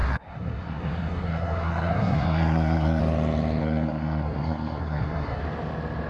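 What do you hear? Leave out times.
Road traffic on a highway.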